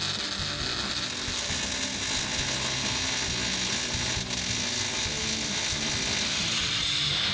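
MIG welding arc crackling steadily as a bead is laid on sheet-steel body panel.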